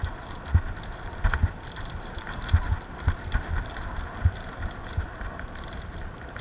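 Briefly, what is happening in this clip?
Bicycle riding over a rough sandy dirt track: a low rumble of tyres with irregular thumps from bumps in the ruts and light rattling clicks.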